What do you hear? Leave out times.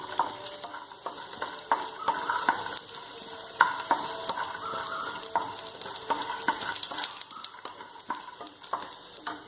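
Cashew nuts frying in ghee in a non-stick pan, stirred with a wooden spatula that clicks and scrapes against the pan.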